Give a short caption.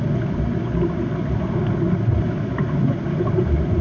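Pool water heard underwater.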